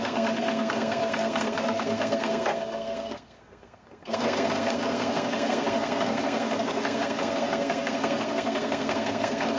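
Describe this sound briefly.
Electric sewing machine running a straight-stitch hem along the edge of a checked fabric napkin. It sews in three runs with short stops between.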